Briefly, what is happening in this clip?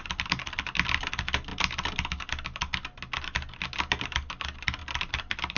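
Continuous fast typing on a Razer BlackWidow mechanical keyboard with clicky Razer Green switches.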